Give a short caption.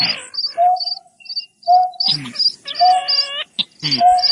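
Recorded calls of greater painted-snipe and a rail playing together as a bird-lure track.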